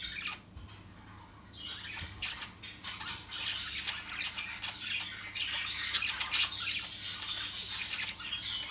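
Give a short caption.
Pet budgerigars chattering.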